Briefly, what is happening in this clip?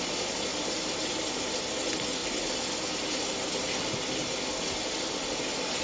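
Steady sound of falling rain, an even hiss that holds at the same level throughout.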